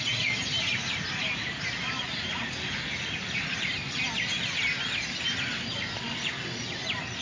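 Many small birds chirping continuously in quick, high, overlapping chirps, over a faint steady low hum.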